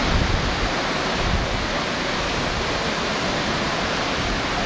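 Waterfall: a loud, steady rush of falling water that cuts in abruptly.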